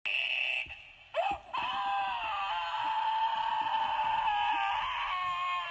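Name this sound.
dog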